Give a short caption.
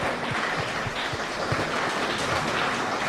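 Audience applauding, the steady clatter of many hands clapping at once.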